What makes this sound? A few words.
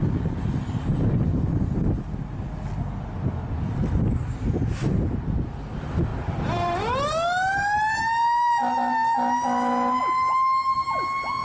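siren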